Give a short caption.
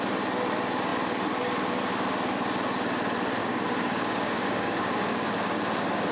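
Riding lawn tractor's engine running steadily.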